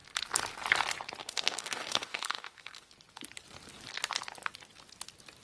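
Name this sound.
slime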